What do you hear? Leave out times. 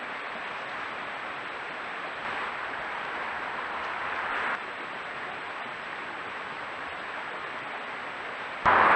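Trail-camera audio of woodland ambience.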